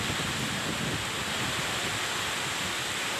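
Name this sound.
wind and rain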